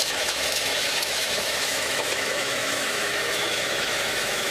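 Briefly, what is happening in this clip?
CAT 312C hydraulic excavator's diesel engine running under load, its pitch rising and falling as the arm works, while the bucket crushes and breaks up a wooden building with wood splintering and debris crashing.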